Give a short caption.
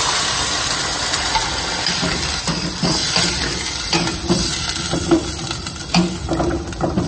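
Water poured into a hot pot of beans, dill and garlic frying in olive oil.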